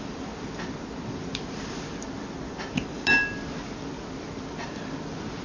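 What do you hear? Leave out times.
Wooden chopsticks clinking against a ceramic plate as a piece of roasted pepper is set down.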